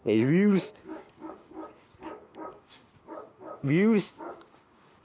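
A man's voice making two loud, drawn-out calls whose pitch rises and falls, about half a second in and again near the end, with quieter mumbling between them.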